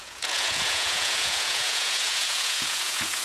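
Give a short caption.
Shelled maize kernels poured from a plastic basin held overhead, falling in a steady, dense rattling stream as the grain is winnowed.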